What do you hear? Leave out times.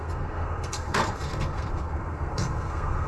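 Wind rumbling on the microphone, with a few sharp knocks or clicks.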